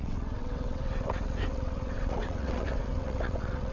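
BMW GS Adventure's boxer-twin engine running at low, steady revs as the motorcycle crawls over bare rock, with a steady whine joining in about half a second in. Scattered clicks and knocks sound over it.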